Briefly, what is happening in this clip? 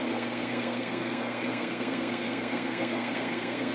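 Metal lathe running steadily, with a steady motor and gear hum, while the tool turns down a metal arbor blank held in a four-jaw chuck.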